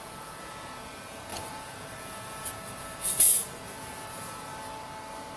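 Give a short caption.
Steady drone of a commercial kitchen's exhaust hood and gas wok burners.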